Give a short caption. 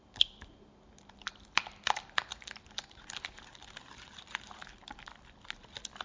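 Coated wire balloon whisk beating a thick cream cheese, egg and vanilla batter in a glass bowl.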